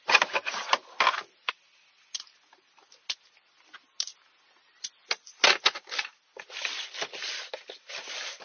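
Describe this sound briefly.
Camping gear being handled and packed: irregular bursts of rustling and scraping.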